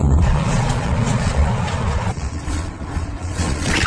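Steady low mechanical hum and rumble under footsteps on pavement, then a sharp click near the end as a door lock is worked.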